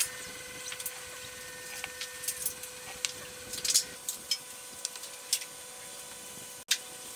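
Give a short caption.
Small clicks, taps and scrapes of hand tools handled on a wooden block: a steel ruler and square set against the wood and a pencil drawing marks.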